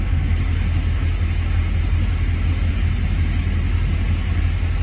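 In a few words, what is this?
outdoor ambience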